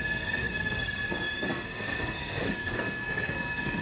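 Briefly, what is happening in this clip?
A freight train's loaded centerbeam lumber cars rolling past at low speed. A steady, high-pitched multi-tone wheel squeal rides over the low rumble of the wheels on the rails, the sound of steel wheel flanges grinding through a curve.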